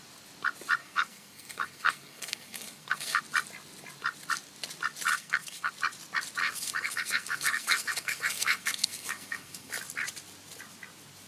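Domestic drake quacking: a long series of short quacks that come faster and crowd together midway, then thin out and stop near the end.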